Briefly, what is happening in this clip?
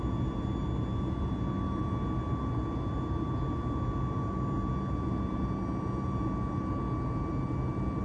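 Boeing 737 MAX 8's CFM LEAP-1B turbofan engines heard from inside the cabin during the climb after takeoff: a steady deep roar with a steady high fan whine on top.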